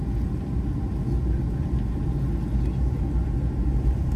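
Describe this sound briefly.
Cabin noise of a Boeing 757-200 rolling on the ground after landing.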